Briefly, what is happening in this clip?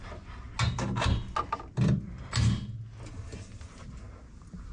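Steel 4WD rear drawer unit clunking and knocking as it is lowered and pushed by hand. Sharp clicks come as the gas struts are pressed onto their ball-stud mounts.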